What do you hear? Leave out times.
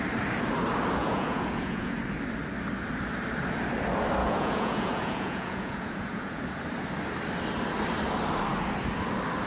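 Road traffic.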